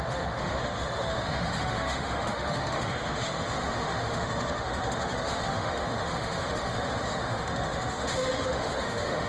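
CSX and Union Pacific diesel freight locomotives idling, a steady low engine rumble with a faint steady whine that drops in pitch near the end.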